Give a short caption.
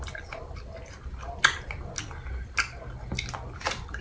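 Close mouth sounds of someone eating crunchy pickles.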